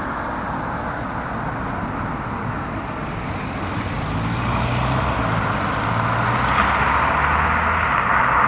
Rue de Bourbuel, Niévroz, France - Square ambience
Cars, a few birds, a cock.
Tech Note : Sony PCM-M10 internal microphones.
France métropolitaine, France, 22 July 2022